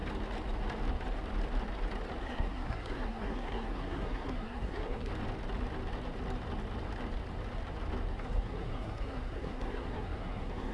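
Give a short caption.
Steady rain falling on a window pane, with a low steady hum beneath it.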